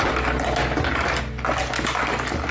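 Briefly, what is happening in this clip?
Ice cubes clinking and rattling as they are handled and piled onto a mud crab in a plastic basin: a quick, irregular run of many small clicks.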